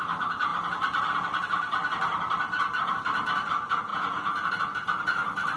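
Narrowboat's diesel engine running steadily, heard close from aboard the boat.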